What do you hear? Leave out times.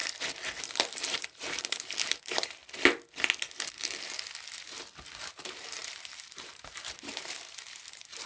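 Clear slime mixed with iridescent glitter pieces being squeezed, folded and stretched by hand, giving a continuous crinkly crackle of fine pops and squelches.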